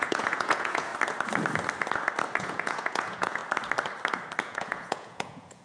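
A small group applauding with a dense patter of handclaps that thins out and stops about five and a half seconds in.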